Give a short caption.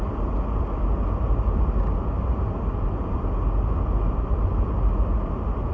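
Steady low rumble of a car driving on a snow-covered road, heard from inside the cabin.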